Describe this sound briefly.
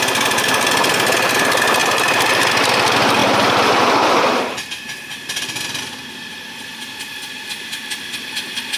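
Ride-on live-steam locomotive modelled on Waimanalo Sugar Co #3, with its train of cars, rumbling past over the rails, loud and steady.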